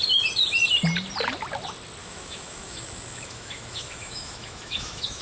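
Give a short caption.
Birds chirping and twittering.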